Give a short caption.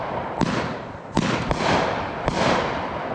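A 200 gram, 20-shot consumer firework cake firing shot by shot: a steady run of sharp bangs from lifts and shell breaks, each trailing off in a fading hiss.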